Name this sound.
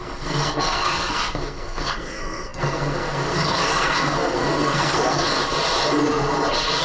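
saxophone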